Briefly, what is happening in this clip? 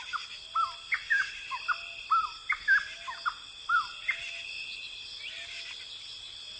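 Rainforest ambience.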